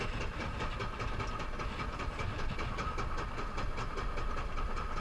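Small fishing boat's engine running steadily, with a thin steady whine over the low hum.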